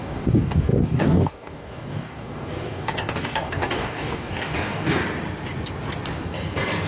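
Motorcycle body parts being fitted by hand: a cluster of dull knocks about half a second in as a plastic tail cover is pressed onto the frame, then a run of light clicks and metallic taps as a chrome grab rail is handled against the frame.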